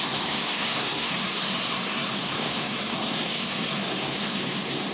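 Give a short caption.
Kodo millet dosa batter sizzling on a hot dosa griddle as it is poured and spread out with a ladle.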